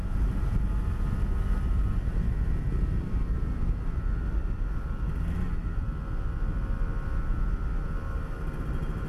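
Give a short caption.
Kawasaki Ninja RR 150 two-stroke single-cylinder engine with an Eighty Racing aftermarket exhaust, ridden over a heavy low rumble.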